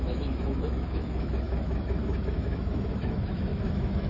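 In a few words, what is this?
boat engine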